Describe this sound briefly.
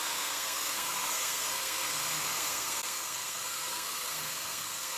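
Homemade disc sander driven by an old corded electric drill: the motor starts suddenly and runs at a steady whine while a piece of wood is sanded against the abrasive disc.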